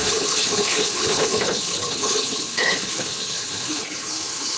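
Onion-and-spice masala sizzling in hot oil in an aluminium pot while a metal spoon stirs it, with small scrapes and one sharp metallic clink of the spoon against the pot a little past halfway.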